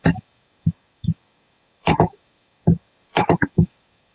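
About a dozen short, sharp clicks from a computer being operated, coming singly and in irregular groups; the fastest run is four clicks within half a second near the end.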